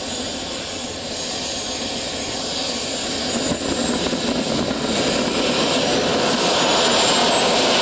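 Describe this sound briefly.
Model jet's kerosene gas turbine running on the ground with a steady high whine.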